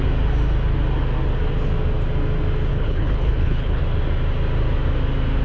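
Glass-bottom tour boat's engine running steadily underway, heard from on board: an even low drone with a faint steady hum above it.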